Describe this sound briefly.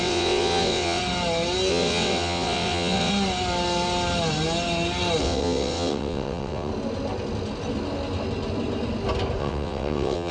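Two-stroke chainsaw running, its pitch rising and dipping over and over with throttle and cutting load, over a steady low engine rumble.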